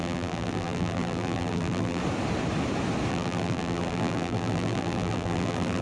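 Fast-flowing floodwater rushing, a steady even noise. Near the end the sound cuts out for an instant and a lower, heavier rushing noise follows.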